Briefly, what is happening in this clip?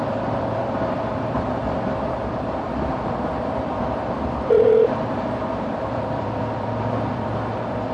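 Telephone ringback tone heard through a phone's speaker while the call rings through to the store.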